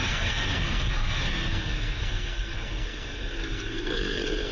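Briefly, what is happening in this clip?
Small-displacement dirt bike engine being ridden hard, revving up with its pitch climbing and dropping at each gear change, under heavy wind rush on the microphone.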